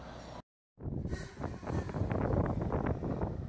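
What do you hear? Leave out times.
Bobcat 773 skid-steer loader's diesel engine running steadily as it works gravel. The sound breaks off sharply several times, and the later stretches are quieter and noisier.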